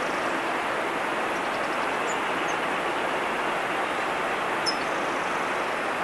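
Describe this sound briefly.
Steady wash of distant breaking surf.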